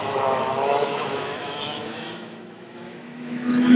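Two-stroke racing kart engines passing at speed: one swells and fades over the first couple of seconds, and another comes on fast and loud near the end.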